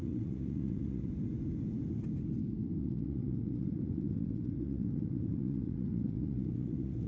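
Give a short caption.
Jet airliner cabin noise in flight during the climb after takeoff: a steady low rumble of engines and airflow heard inside the cabin at a window seat, unchanging throughout.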